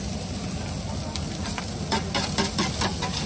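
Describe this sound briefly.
Food sizzling and frying on a hot cooktop with a steady hiss.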